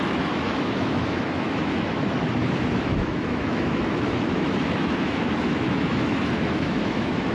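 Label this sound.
sea waves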